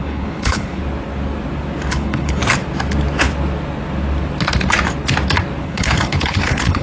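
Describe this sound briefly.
Typing on membrane keyboards.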